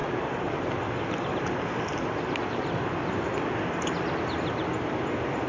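Steady outdoor background noise with faint, scattered bird chirps and a few soft clicks.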